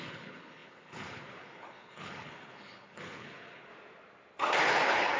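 A squash ball bounced on the wooden court floor four times, about once a second, each with a short echo. Near the end a much louder sudden noise starts and lasts over a second.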